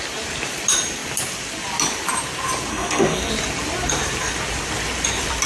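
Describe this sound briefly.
Meat and kimchi frying in a pan on a portable gas burner: a steady sizzle, with a few sharp clicks of utensils against the pan and dishes.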